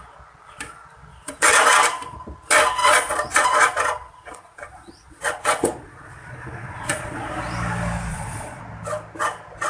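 Metal clicking and rattling from a stand fan's electric motor being handled, its rotor and shaft turned and knocked in a dried-out, stiff bushing as it is freed and lubricated. The sound comes in several irregular bursts, loudest about one and a half and three and a half seconds in, with a softer scraping sound near the end.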